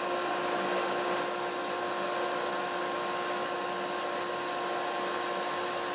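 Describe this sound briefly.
Shopsmith Mark 7 running in under-table mode, spinning a 2-inch drum sander while a template's inside curve is sanded against the drum, with the dust collection drawing through the hood.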